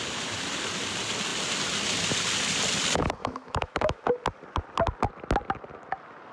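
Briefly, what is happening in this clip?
Rushing water of a small waterfall pouring over rocks close to the microphone, growing louder.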